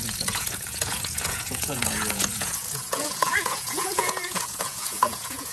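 Garlic cloves and red chilies sizzling in hot oil in a frying pan, with a metal ladle stirring them and clicking against the pan.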